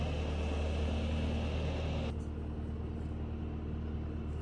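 Bobcat T595 skid steer's diesel engine running at a steady speed, a continuous low hum. About two seconds in the higher hiss drops away abruptly while the engine hum carries on.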